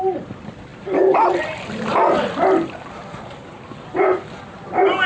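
A dog barking in short yaps about four times, then a longer falling whine near the end.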